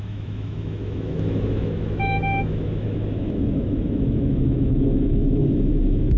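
A steady low rumble that builds in loudness, with a short beeping tone about two seconds in and a single low thump near the end.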